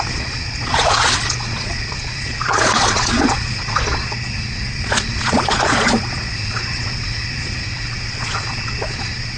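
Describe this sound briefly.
Water sloshing and splashing in short bursts as a cast net is worked in the water.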